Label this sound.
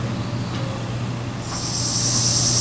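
animal call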